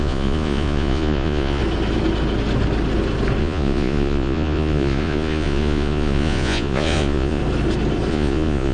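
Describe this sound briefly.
Septic vacuum truck's engine running steadily, driving the suction pump as the septic tank is pumped out.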